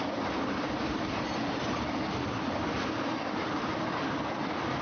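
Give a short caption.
Freight train rolling past close by, its intermodal spine cars loaded with highway trailers giving a steady rumble and rattle of wheels on rail.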